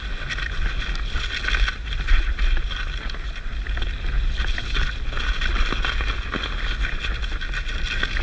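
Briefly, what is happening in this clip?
Mountain bike riding down a bumpy snow-covered trail, heard from a helmet camera: a low rumble of tyres and jolts, with wind on the microphone and a steady high hiss.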